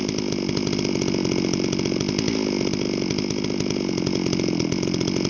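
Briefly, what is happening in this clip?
Two-stroke chainsaw running at high revs, sawing into a dead standing tree.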